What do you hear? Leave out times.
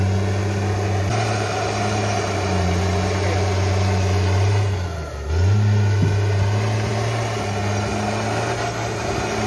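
Crawler bulldozer's diesel engine running steadily while it pushes soil and stumps with its blade.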